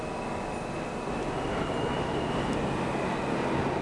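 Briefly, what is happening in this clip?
New York City subway train standing at a station platform, its onboard equipment giving off a steady hum.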